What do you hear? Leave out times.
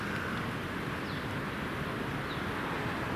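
Steady outdoor background rumble at an even level.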